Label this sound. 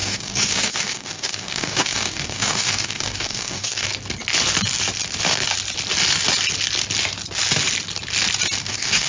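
aluminium foil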